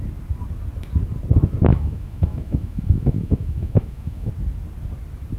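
Irregular low thumps and rumble on the phone's microphone, the loudest thump a little before two seconds in.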